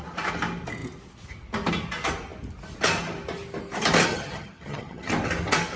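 Long-tube headers scraping and clunking against the frame and engine as they are worked into place, in about five irregular bursts of scraping with knocks.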